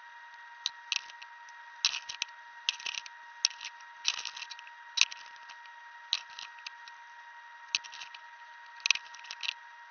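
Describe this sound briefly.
Vinyl sticker sheet crackling and clicking in irregular sharp snaps as the stickers are peeled off their backing and pressed onto a bisque-fired stoneware cup, over a faint steady high hum.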